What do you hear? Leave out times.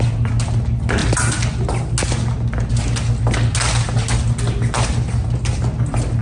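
Epee fencing bout: irregular quick taps and stamps of the fencers' footwork on the piste, mixed with sharp metallic pings of epee blades touching.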